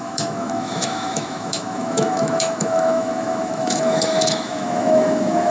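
Irregular small metallic clicks and ticks of a lock pick working the wafers of a Keysafe wafer lock held under a tension wrench. The sharpest click comes right at the start, over a faint steady hum.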